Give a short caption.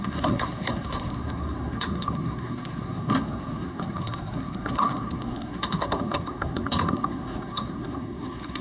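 A lutino budgerigar pecking at seeds in a ceramic bowl: irregular small clicks and taps of beak on seed and dish.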